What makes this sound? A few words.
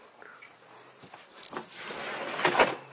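pocket door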